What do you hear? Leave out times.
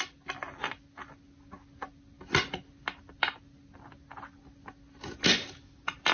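Small metal cam lock fittings for flat-pack furniture clinking as they are picked from the hardware and set into the pre-drilled holes of particle board panels.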